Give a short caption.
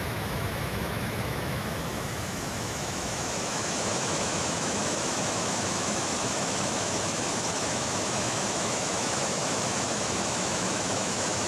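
Waterfalls and a fast mountain stream in early-spring flow: a steady rush of falling water.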